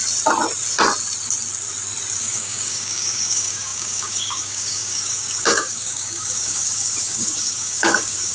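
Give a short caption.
A wooden spatula knocking and scraping against a frying pan as lightly fried paneer cubes are turned and lifted out, about six sharp knocks spread out over a faint steady hiss.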